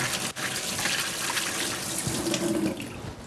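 Kitchen tap running as hands are washed under it, a steady hiss of water that stops near the end.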